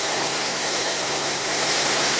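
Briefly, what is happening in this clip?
Steady rushing noise of heavy rain and floodwater.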